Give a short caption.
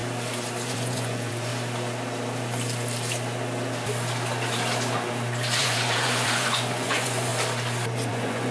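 Utensils clink and knock against a bowl.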